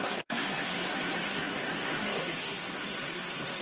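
Esko Kongsberg MultiCUT flatbed cutting table running with a steady rushing hum from its vacuum hold-down blower, with a brief cut-out about half a second in.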